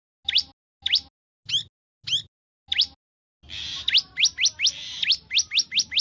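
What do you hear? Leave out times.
Common tailorbird singing.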